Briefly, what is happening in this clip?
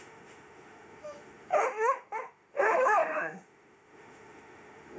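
Husky puppy vocalizing in several short bursts of yips and barks with wavering, howl-like husky 'talking'.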